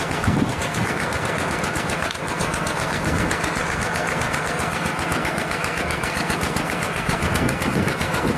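Small pump engine running steadily with a rapid, even firing beat.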